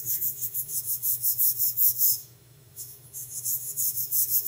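Quick, rhythmic rubbing strokes of polymer clay being rolled back and forth by hand on a work surface, about five strokes a second, pausing for about a second midway.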